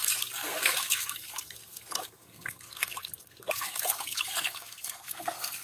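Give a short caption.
Water trickling and splashing in a series of short bursts.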